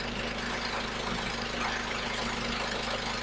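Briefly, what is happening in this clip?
Portable bandsaw sawmill's engine running at full throttle while the band blade cuts through a log.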